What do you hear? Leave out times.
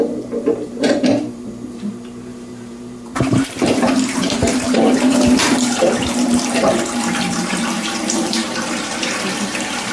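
Kitchen faucet running steadily into a stainless-steel sink while dishes are washed.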